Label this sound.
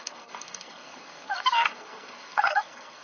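animal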